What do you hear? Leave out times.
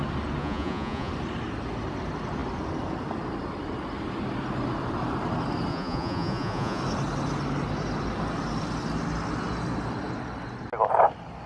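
Steady engine drone of a vehicle engine.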